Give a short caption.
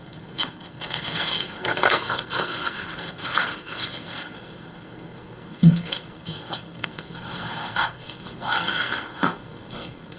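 Sheets of white paper being handled by hand and a sheet folded in half and pressed flat, with intermittent rustling and scraping.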